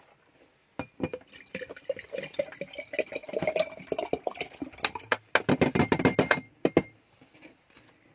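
Sand and seawater poured through a funnel into a glass jar: a quick run of clinks and ticks as sand and grit strike the glass, thickest just before it stops near the end.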